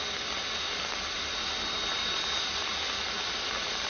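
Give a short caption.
Steady hiss of steam escaping from a standing DT650-class steam locomotive, with a thin, steady high tone running through it.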